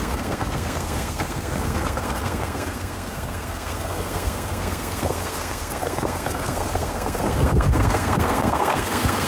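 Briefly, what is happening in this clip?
Lexus ES creeping through deep snow on chained tyres: a steady crackling rumble of snow crunching and chains clattering under the wheels.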